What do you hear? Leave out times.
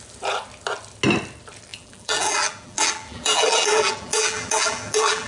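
Metal spoon scraping and knocking against a nonstick frying pan and a ceramic plate while cooked food is scooped out.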